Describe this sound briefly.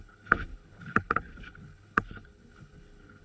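A series of sharp knocks and bumps on a fiberglass fishing boat, about six of them, irregularly spaced, as people move about and handle gear on deck. A faint steady hum runs underneath.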